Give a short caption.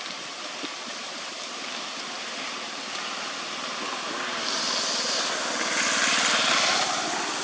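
An engine passing by.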